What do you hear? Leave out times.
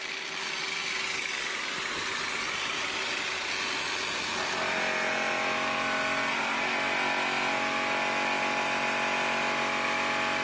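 DeWalt DWP849X variable-speed polisher running steadily with a buffing wheel pressed against a chrome car wheel, cutting the metal with rouge.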